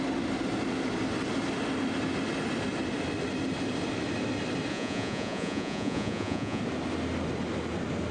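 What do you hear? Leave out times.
EF65 electric locomotive hauling a rake of passenger coaches past a station platform: the steady noise of the train running by, with the wheels rolling and clacking on the rails.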